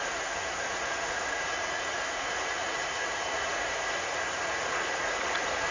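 Twin WDG3A ALCO diesel locomotives approaching under power: a steady, hiss-like engine rush with faint high whining tones, growing a little louder near the end.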